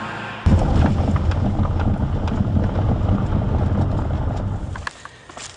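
A loud, low rumbling noise starting abruptly under a second in, running about four seconds and cutting off suddenly about five seconds in, followed by quieter outdoor noise with a few small clicks.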